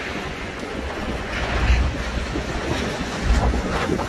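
Wind buffeting the microphone over the steady wash of sea waves, with strong low gusts about two seconds in and again about three and a half seconds in.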